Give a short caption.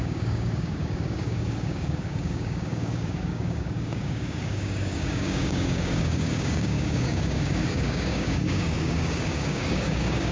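Road traffic: a steady rumble of cars going by.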